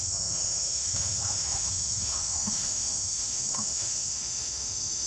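Steady, high-pitched insect chorus droning without a break, with a few faint short sounds over it.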